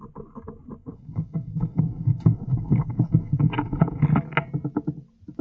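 Close handling noise from an airsoft rifle and the player's gear: irregular rustling, scraping and light knocks right at the gun-mounted camera, easing off about five seconds in.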